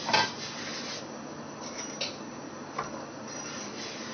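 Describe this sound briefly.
A folded wipe rubbed round and round a non-stick tawa to spread a thin coat of oil: a steady scrubbing, with a few light ticks against the pan.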